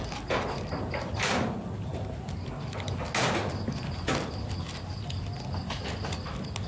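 A cat crunching dry kibble from a metal tray, with many small ticks. Two louder sharp clacks stand out, about one and three seconds in.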